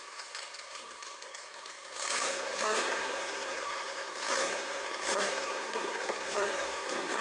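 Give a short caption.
Volkswagen-engined rail buggy revving in repeated bursts as it climbs, the engine note rising and falling in pitch.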